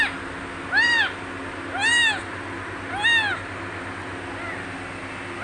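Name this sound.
kitten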